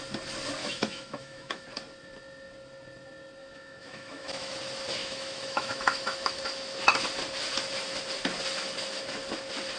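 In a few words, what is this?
frying pan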